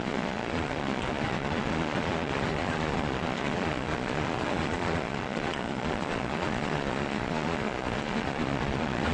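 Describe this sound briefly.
Water pouring down a concrete dam spillway into the river below: a steady, even rush of white water.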